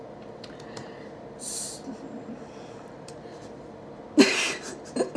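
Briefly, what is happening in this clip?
A woman breathes out audibly.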